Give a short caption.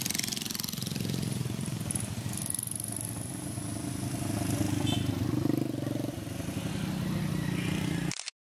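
Small motorcycle engines running as motorcycles and a motorcycle-sidecar tricycle pass along the road.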